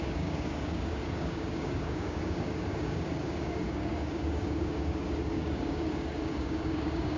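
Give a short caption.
Underfloor diesel engines of a stationary diesel railcar express train idling.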